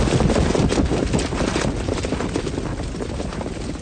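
Hoofbeats of a Standardbred trotter pulling a sulky past, a rapid patter of clicks that fades as the horse moves away.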